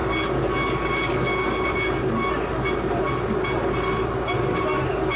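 A fishing trawler's diesel engine running steadily with a fast, regular clatter, driving the deck winch that hauls in the trawl net.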